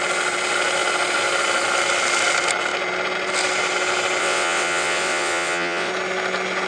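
Small electric wet-wheel sharpener running with a steady hum while the squared-off end of a new Mazda rotary-engine side seal is ground down on its fine wheel, a scraping hiss over the motor. The seal is being shortened to fit against the corner seal. The grinding hiss eases about five and a half seconds in while the motor keeps running.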